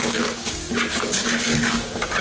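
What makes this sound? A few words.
spoon stirring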